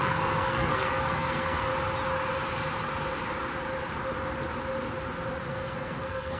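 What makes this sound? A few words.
songbird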